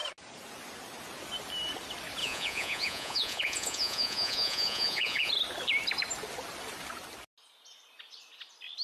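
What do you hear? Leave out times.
Songbirds chirping and singing in quick, repeated short phrases.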